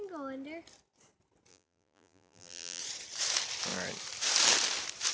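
Footsteps crunching and rustling through deep dry fallen leaves, starting about two and a half seconds in and growing louder toward the end.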